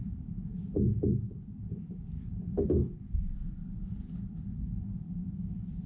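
Two pairs of dull knocks on a wooden conference table, about two seconds apart, heard loud through a camera lying on the tabletop, over a steady low room hum.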